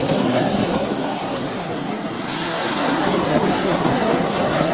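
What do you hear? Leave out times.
Sea surf breaking on the beach.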